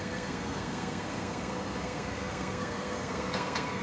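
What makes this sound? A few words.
baler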